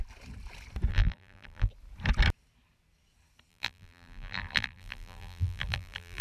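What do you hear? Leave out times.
Water splashing and sloshing in a small inflatable paddling pool.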